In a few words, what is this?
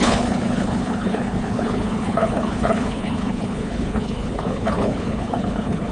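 vehicle engine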